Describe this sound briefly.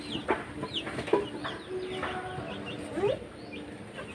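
Chickens in the background.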